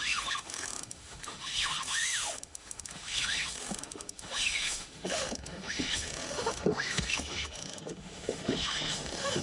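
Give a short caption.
A spinning reel and fishing line being handled close to the microphone.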